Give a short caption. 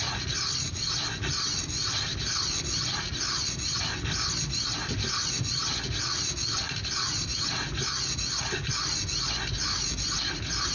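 Knife blade edge stroked back and forth on a Venev 2000-grit bonded diamond stone.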